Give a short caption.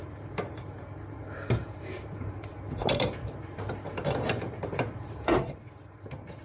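Wrench and hands working the metal nuts of a basin tap's flexible supply hoses at the isolation valves: scattered metallic clicks, knocks and scrapes.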